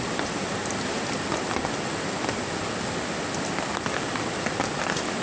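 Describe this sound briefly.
Rain falling steadily, with many separate drops ticking sharply and irregularly on nearby surfaces.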